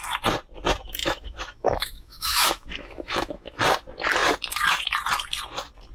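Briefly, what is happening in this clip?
Close-miked crunching and chewing of frozen ice pops: many irregular sharp bites and chews through hard ice.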